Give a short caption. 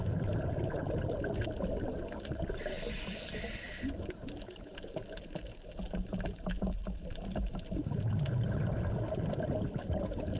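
A diver's scuba regulator heard underwater.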